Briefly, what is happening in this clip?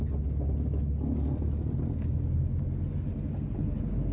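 Ford Del Rey's engine running and road noise heard from inside the cabin as the car pulls away from a green light and drives on: a steady low hum.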